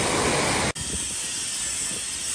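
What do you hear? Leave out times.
Small waves washing up on a sandy beach, with wind rushing on the microphone.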